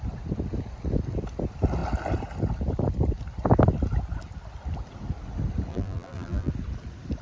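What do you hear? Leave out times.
River water sloshing and lapping around people wading neck-deep, with an uneven low rumble of wind buffeting the microphone.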